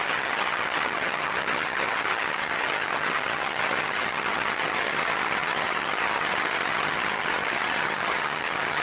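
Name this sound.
audience applause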